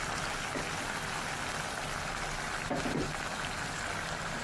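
Tomato and garlic sauce simmering and sizzling in a non-stick frying pan, a steady crackling hiss. Two short, louder pops come about three seconds in.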